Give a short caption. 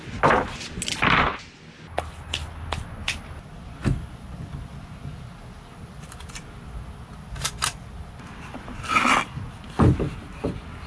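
Wooden lumber boards being handled: scattered knocks and short scrapes.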